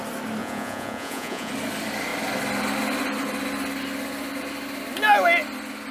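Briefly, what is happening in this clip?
Mobylette moped's small single-cylinder two-stroke engine running steadily, just fired up after many pedal-start attempts.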